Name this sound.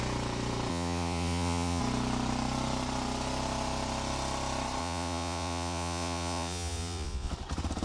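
motorcycle exhaust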